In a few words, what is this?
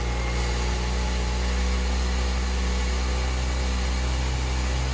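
scooter engine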